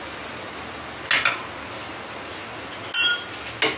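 Metal kitchen utensils clinking: a spoon against a small bowl of garlic butter and a metal spatula at a frying pan. There are sharp clinks about a second in, just after three seconds (ringing briefly) and near the end, over a faint steady sizzle of bread frying in butter.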